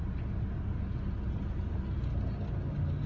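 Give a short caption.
Steady low rumble of a vehicle driving in city traffic.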